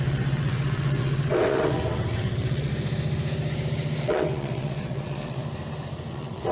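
Passenger train passing close by, with a steady, pulsing low rumble from the locomotive and wheels. The horn sounds three times: a longer blast, a very short one, then another longer blast.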